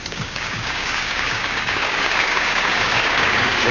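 Audience applauding, a dense patter of clapping that builds over the first couple of seconds and then holds steady.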